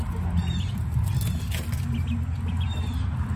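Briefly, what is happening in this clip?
Coturnix quail hens calling softly.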